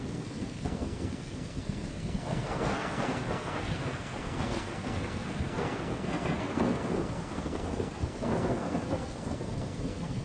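Thunderstorm: steady rain hissing with rolling thunder rumbling over it, swelling louder in the middle and dying down near the end.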